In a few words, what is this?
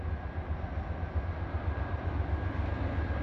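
freight train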